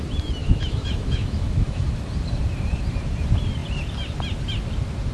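Wind buffeting the microphone in uneven gusts, with a bird calling in two short runs of quick chirps.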